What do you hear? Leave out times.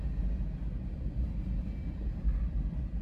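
Freight train of covered hoppers rolling by, a steady low rumble with no distinct clanks or horn.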